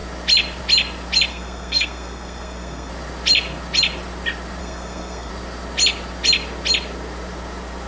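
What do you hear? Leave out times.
A bird calling over and over.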